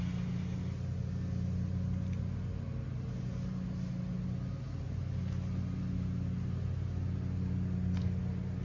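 Steady low hum and rumble, like a running motor, with a few faint ticks.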